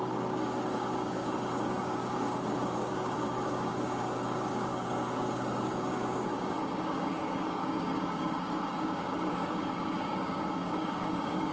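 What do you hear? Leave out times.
Milling machine running.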